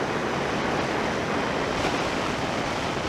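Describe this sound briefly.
Motorcycle riding on a town road, heard through a helmet-mounted camera as a steady wind roar over the engine.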